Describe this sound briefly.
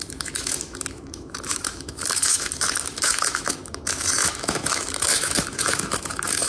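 Foil wrapper of a Panini Recon basketball card pack being torn open and crinkled by hand.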